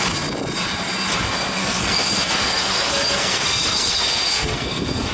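Cars of the Southern Pacific 4449 steam train, its tenders included, rolling past on the curved wye track: a steady rumble of steel wheels on rail, with a thin, high squeal from the wheels on the curve.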